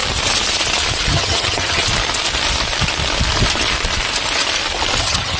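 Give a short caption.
Steady rain falling on shallow floodwater: a dense even hiss dotted with the ticks of single drops.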